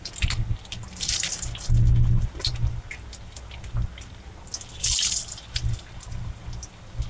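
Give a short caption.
Mushroom-and-potato tikkis shallow-frying in hot oil on a medium flame: faint, scattered crackles and spits. There are a few short louder bursts as more patties are laid into the pan one by one.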